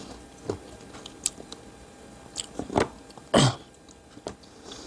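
A person chewing chicken from samgyetang: scattered wet mouth clicks and smacks, with a sharper one about three and a half seconds in.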